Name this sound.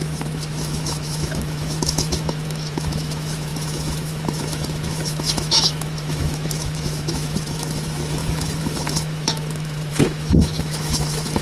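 mixing bowl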